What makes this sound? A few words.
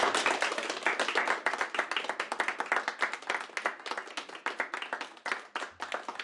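applause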